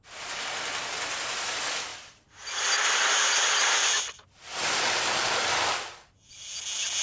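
Small electric toy train running along its track, a rattling run with a faint high motor whine. It passes four times, each pass swelling up and fading away, with short gaps between.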